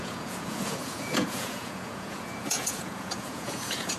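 Headrests being pulled out of a rock and roll bed seat: a few short, sharp clicks and knocks from the headrest posts coming out of their guides, one about one and a half seconds in and two close together near three seconds, over a quiet background.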